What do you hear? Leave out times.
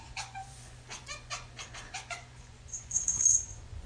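A domestic cat meowing in a series of short calls over a low steady hum.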